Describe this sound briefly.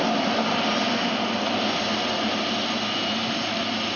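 Jet engines of a Boeing 777 taxiing close by: a loud, steady engine whine over a rumble.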